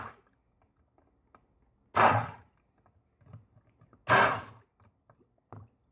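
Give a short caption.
Stick blender pulsed in a glass beaker of carbomer and water to mix it into a gel.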